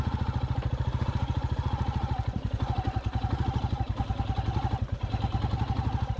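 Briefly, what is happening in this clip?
2022 Royal Enfield Classic 350 Reborn's single-cylinder engine running under way on a dirt track, with a steady rapid pulse.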